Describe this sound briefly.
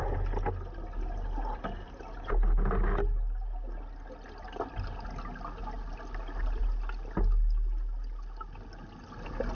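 Scuba diver breathing underwater.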